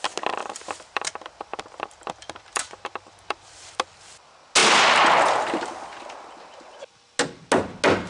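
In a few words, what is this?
hammer, shotgun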